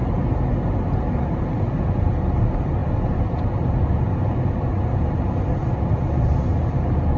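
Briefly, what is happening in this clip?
Steady low rumble of road noise and engine inside a moving car's cabin.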